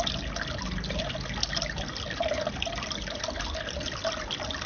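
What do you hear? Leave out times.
Steady trickling and bubbling of aquarium water, a constant fine crackle that does not change.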